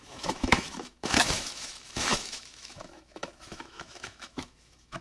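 Small cardboard shipping box being torn open by hand: irregular ripping of tape and cardboard with rustling flaps, the two loudest rips in the first half.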